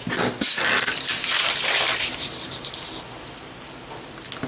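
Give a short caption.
Sheets of drafting paper rustling and sliding as they are handled and laid over one another, in short irregular bursts with scattered light taps and clicks.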